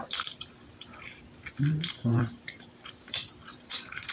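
Close-up chewing of a mouthful of pizza: wet mouth clicks and squishes, with two short low vocal sounds about two seconds in.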